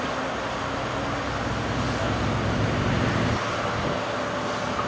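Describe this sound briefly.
Narrow-gauge diesel railcars coupled in multiple, their engines running steadily as the train moves off.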